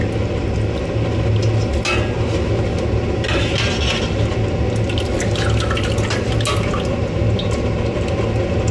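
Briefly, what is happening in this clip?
Metal slotted spoon clinking and scraping against a stainless steel cooking pot while chicken and sauce are moved around.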